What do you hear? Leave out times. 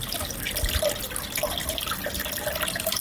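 Aquarium filter outflow running steadily, water trickling and splashing into the tank with many small drips.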